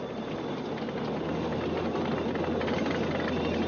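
Steady rumble of wheeled armoured vehicles driving, engine drone with road and mechanical noise, growing slightly louder partway through.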